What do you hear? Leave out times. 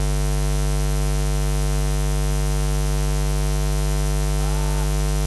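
Steady electrical mains hum, a low buzz with a ladder of higher overtones that never changes.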